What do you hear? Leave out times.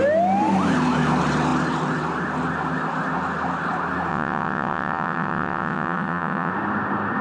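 Fire engine pulling away, its engine growing louder.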